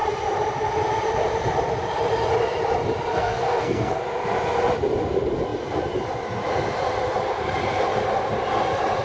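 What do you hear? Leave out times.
Yamanote Line electric commuter train pulling away from the station.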